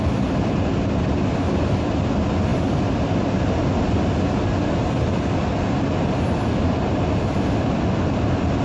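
Steady low roar of Pacific surf breaking along a wide sandy beach, even throughout with no single wave standing out.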